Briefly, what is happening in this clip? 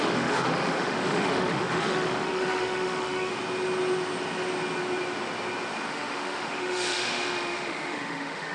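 Truck engine and hydraulic hoist running with a steady whine as a tipping container is raised to dump its load and lowered again.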